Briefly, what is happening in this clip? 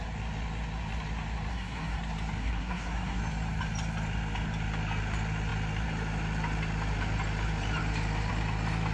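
Diesel engine of heavy earthmoving equipment running steadily at an even pitch.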